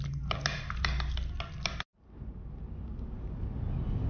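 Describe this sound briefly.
A metal spoon stirring and scraping in a glass bowl of thick yogurt and grated cucumber, with quick irregular clinks of metal on glass.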